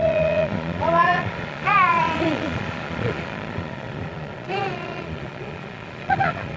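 High voices speaking and calling out in short gliding phrases, over a steady low background rumble.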